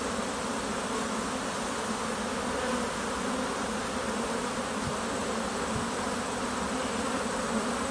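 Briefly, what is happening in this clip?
Many honeybees buzzing around an open hive box in a steady, even hum.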